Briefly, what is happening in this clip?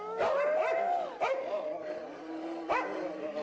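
An animal howling in long rising wails, with short yips between them and sharp clicks now and then.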